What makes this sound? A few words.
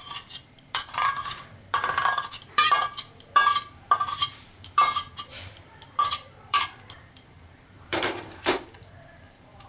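spoon on pan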